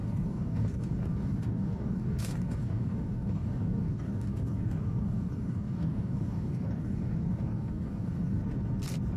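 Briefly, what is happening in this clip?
Steady cabin noise inside an Airbus A340-300 descending on approach: a loud, even low rumble of the four CFM56 engines and airflow.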